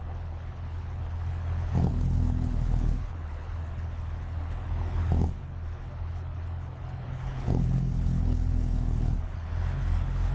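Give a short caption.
Caterpillar C15 inline-six diesel of a Peterbilt 379, heard from inside the cab, pulling through the low gears of an 18-speed transmission in stop-and-go traffic. The engine note swells under load and drops away in turn, with a short sharp click at several of the gear changes.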